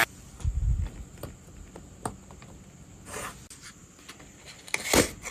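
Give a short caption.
Small handheld rotary tool spinning a sanding drum against the plastic of a model car body's wheel arch.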